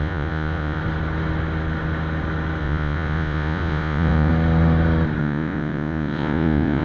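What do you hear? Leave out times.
Honda CBR125R single-cylinder four-stroke engine running through an aftermarket replica Akrapovic exhaust while riding.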